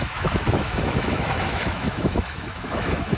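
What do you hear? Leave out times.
Wind buffeting the microphone over water sloshing against a small boat's hull.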